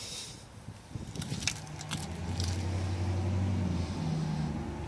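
Low, steady hum of a motor vehicle engine that swells about halfway through and drops slightly in pitch near the end. A soft hiss and a few light clicks come before it.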